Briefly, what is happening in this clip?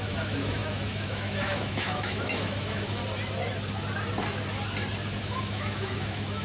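Tantuni meat frying in oil on a wide shallow pan, a steady sizzle with scattered sharp clicks of metal utensils against the pan. A steady low hum runs underneath.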